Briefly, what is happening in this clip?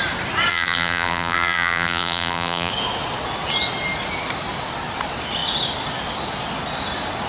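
Birds calling outdoors: several clusters of short, repeated, sweeping calls, such as a run of four evenly spaced calls early on and more bursts later, over a steady background hiss.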